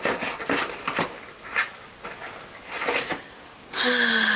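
Hands rummaging through stickers and supplies: a series of light taps and paper rustles, then about four seconds in a louder sliding scrape with a faint falling squeak.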